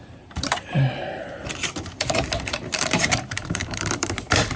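Rigid clear plastic packaging clicking and crackling as a card in its plastic holder is worked loose from a plastic blister tray. The clicks are quick and irregular, starting about half a second in and getting denser from about two seconds in.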